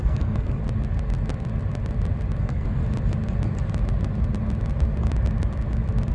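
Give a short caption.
Low, steady rumble on the deck of a large car ferry slowly coming into harbour.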